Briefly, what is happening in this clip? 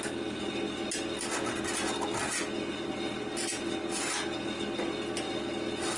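Screwdriver tip scratching along bare sheet steel in short irregular scrapes, scoring the outline of a patch panel onto a fuel tank. A steady low hum runs underneath.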